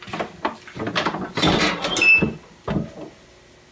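Manual clamshell heat press being opened at the end of a press: the lever handle is worked and the clamp releases with a loud clunk about one and a half seconds in, followed by a brief high squeak as the upper platen swings up, and a last knock near the end.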